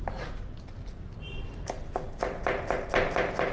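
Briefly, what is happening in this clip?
Chef's knife chopping and shredding cabbage on a plastic cutting board.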